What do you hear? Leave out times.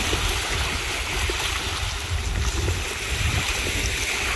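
Surf washing on the shore with wind buffeting the microphone in a heavy, uneven rumble.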